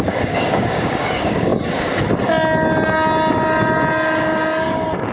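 Moving passenger train heard from the coach doorway, a loud steady rush of wheel and wind noise. About two and a half seconds in, a train horn sounds one steady multi-tone blast lasting nearly three seconds.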